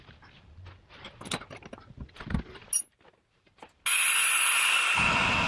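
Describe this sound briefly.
Clicks and taps of tools and hands on a brake caliper and bleeder valve.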